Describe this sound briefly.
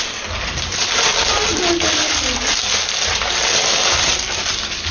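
Clear plastic packaging crinkling and rustling as a folded garment is handled and pulled out of its bag.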